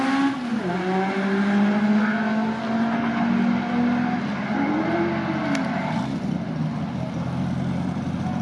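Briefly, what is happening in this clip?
Drag racing cars launching hard and accelerating away down the strip.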